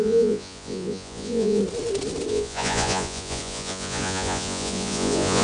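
Pigeons cooing in three short phrases. About two and a half seconds in, a flock takes off, with a rush of rapid wingbeats.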